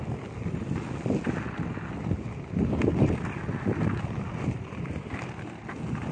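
Wind buffeting the microphone over the low rumble of inline skate wheels rolling on a concrete path. It is an uneven rumble that swells and is loudest about three seconds in.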